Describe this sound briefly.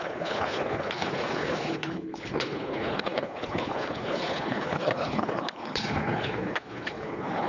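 Skateboard wheels rolling over a rough concrete skatepark surface in a continuous gritty rumble.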